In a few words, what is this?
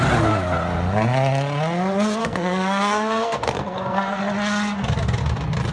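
rally car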